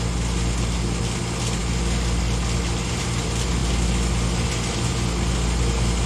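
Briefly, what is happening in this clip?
Steady low mechanical hum made of several fixed tones over a low rumble, unchanging throughout, with a few faint clicks.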